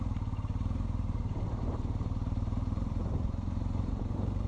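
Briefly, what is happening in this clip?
BMW R1200 GS Adventure's flat-twin boxer engine running steadily while the motorcycle is ridden, heard as a continuous low rumble.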